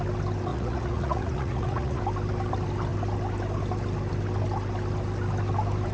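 Aquarium water trickling and splashing steadily, as from a filter return, over a low steady hum.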